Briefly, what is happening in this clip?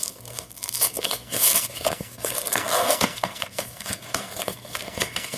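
Small cardboard blind box being torn open by hand: irregular tearing, snapping and crackling of the card as the flap is forced up.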